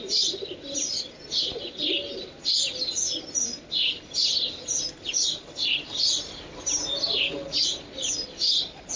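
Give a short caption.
Birds calling continuously: a dense run of short, high chirps, with lower, softer calls underneath.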